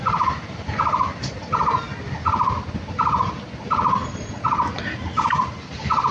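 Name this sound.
bird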